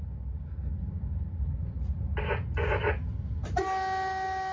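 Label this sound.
train horn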